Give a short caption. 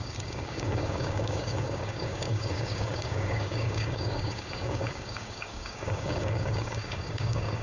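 Wood campfire crackling.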